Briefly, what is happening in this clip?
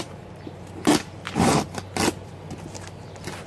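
A blade cutting and scraping along the packing tape of a cardboard shipping box, with sharp clicks and taps on the cardboard between short scratchy rasps.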